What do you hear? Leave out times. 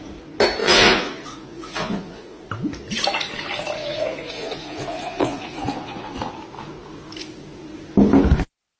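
Beer bottle opened with a metal bottle opener.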